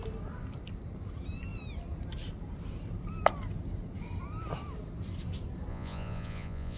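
Young kittens mewing: a handful of short, high-pitched mews, with one sharp click about halfway through.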